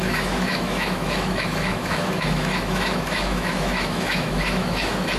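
Small drill chuck on a mini lathe being twisted open by hand, its jaws and sleeve giving a steady run of light mechanical clicks, about four a second, over a low steady hum.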